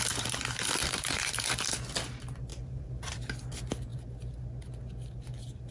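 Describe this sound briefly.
Foil wrapper of a Magic.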